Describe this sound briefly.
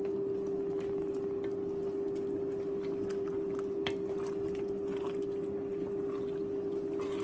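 A large steel pot of meat and cassava leaves simmering and being stirred with a spoon, with scattered light clicks and scrapes against the pot, over a steady hum that holds one pitch.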